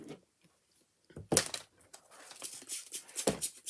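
Craft supplies being handled and tidied on a work table: a sharp scrape about one and a half seconds in, then irregular rustling, scraping and light knocks.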